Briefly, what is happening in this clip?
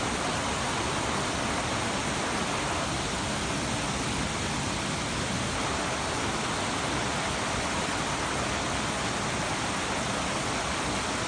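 Torrential rain pouring down with floodwater rushing through the street: a steady, even rush of water that does not let up.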